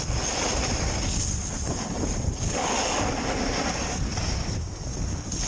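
A snowboard sliding over snow, with wind rushing across the microphone. The board's scrape swells louder twice, about two and a half seconds in and near the end.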